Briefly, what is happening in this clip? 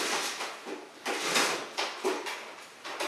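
Metal-framed folding screen panels being shifted and unfolded by hand: a series of knocks and clanks.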